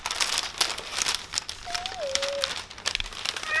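Crinkling and rustling of shiny foil gift wrap being handled, as irregular crackles, with one short high note sliding downward about two seconds in.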